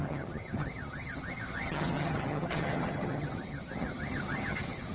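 Explosions from burning vehicles: two sharp blasts about two seconds in and a little after, over the continuous noise of the fire. A car alarm warbles rapidly up and down throughout.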